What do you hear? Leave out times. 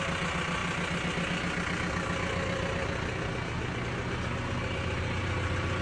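Mahindra Arjun Novo 605 DI-PS tractor's diesel engine idling steadily.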